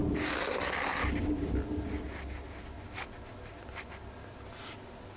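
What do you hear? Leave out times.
Thunder heard from indoors through a window.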